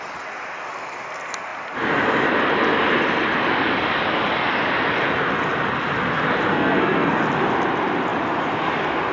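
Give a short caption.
Jet airliner engine noise on landing approach.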